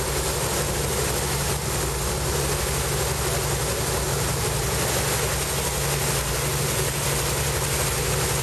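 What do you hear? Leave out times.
Boat's engine running steadily under way, with the rush of its wake and wind on the microphone.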